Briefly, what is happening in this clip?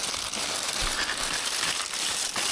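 Crumpled paper, cardboard and plastic bags rustling and crinkling without a break as gloved hands dig through a full bin of packaging waste.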